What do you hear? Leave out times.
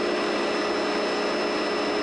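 Turbine helicopter in cruise, heard from inside the cabin.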